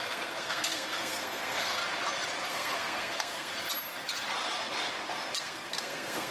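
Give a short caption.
Stir-frying in a steel wok over a gas burner: a steady sizzling hiss with many clinks of a metal spatula against the wok, over street traffic noise.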